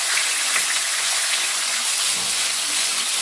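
Pork pieces sizzling in a hot nonstick frying pan as they are stirred with a wooden spoon: a steady hiss with a few faint clicks.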